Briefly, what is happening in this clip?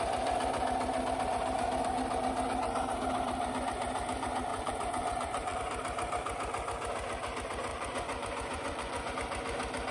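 Kubota RT140 walk-behind tractor's single-cylinder diesel engine running steadily with rapid, even firing beats while it pulls a plough through dry soil.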